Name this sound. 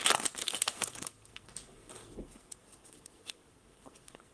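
card wrapper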